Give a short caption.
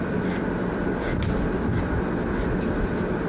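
Corded electric hair clipper running with a steady buzz as it cuts hair, with a few faint clicks.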